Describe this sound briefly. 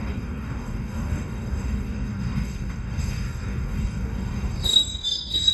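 Loaded ethanol tank cars of a freight train rolling past with a steady low rumble.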